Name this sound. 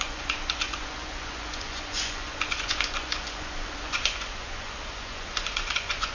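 computer keyboard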